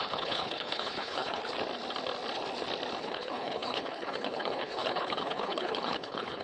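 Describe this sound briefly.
Plarail toy train's small battery motor and gearing running steadily, with its wheels clicking and rattling along plastic track. It is heard from a camera riding on the train.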